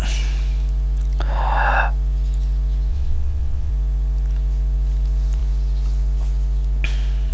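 A steady low hum with several even tones underneath, and the teacher's breaths over it: two soft breaths in the first two seconds and another near the end.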